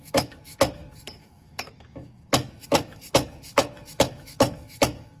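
Hammer striking a metal rod held against a Jeep JL Wrangler's transfer case output flange, tapping the factory flange loose. About a dozen sharp metal taps come two to three a second, with a short pause about one and a half seconds in.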